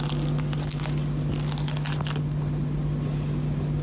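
Metal fork stirring soft mashed potatoes in a bowl: faint squishes and light scrapes for the first two seconds or so, over a low steady hum.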